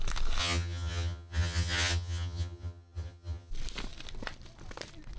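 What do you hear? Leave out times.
Padded bubble mailer torn open by hand.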